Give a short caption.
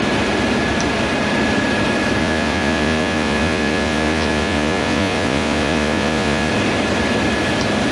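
Fendt Ideal 9T combine harvesting soybeans, its engine and threshing machinery running with a MacDon FD145 flex draper head cutting. It makes a steady, loud machinery noise with a constant whine.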